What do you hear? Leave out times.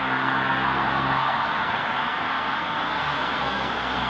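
Volkswagen Golf GTI Clubsport's two-litre turbo four-cylinder running steadily at low revs as the car drives slowly up, with tyre noise on the road surface.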